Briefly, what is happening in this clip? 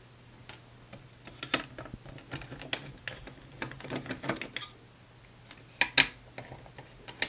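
Scattered small clicks, clinks and rattles of hands taking apart a Commodore C2N datasette: screws being worked out and the metal tape mechanism lifted out of its plastic shell.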